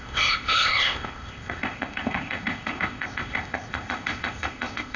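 Chicken vocalising: a short call about half a second in, then a fast, even run of sharp clucks, about six a second, to the end.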